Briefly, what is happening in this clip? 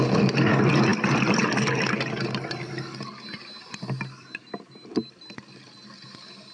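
A scuba diver breathing through a regulator underwater.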